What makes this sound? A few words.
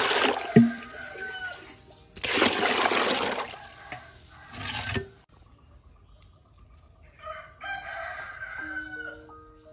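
pouring water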